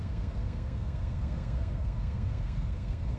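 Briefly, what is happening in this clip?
Steady low rumble inside the driver's cab of a class 187 electric locomotive running along the line: wheels on the rails and the locomotive's running noise, with no change in speed.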